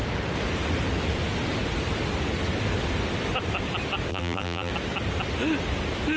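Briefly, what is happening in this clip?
Steady rushing roar of a large waterfall.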